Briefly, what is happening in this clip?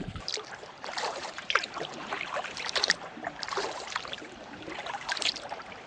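Sea kayak paddling: the paddle blades dipping and splashing, with drips and small slaps of water.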